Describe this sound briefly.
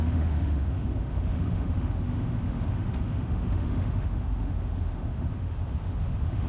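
Cabin sound of a Mercedes-Benz O814 Plaxton Beaver 2 midibus on the move: the diesel engine's low drone with road and tyre noise.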